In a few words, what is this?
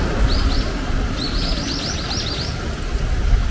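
bird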